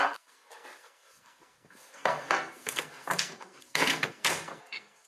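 Cutlery and dishes clattering: a run of short, sharp scrapes and knocks, mostly in the middle of the stretch.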